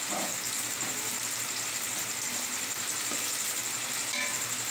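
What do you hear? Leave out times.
Sliced onions frying in hot ghee in a metal pot: a steady sizzle as they cook toward golden brown. A metal spoon stirs them, knocking and scraping against the pot now and then.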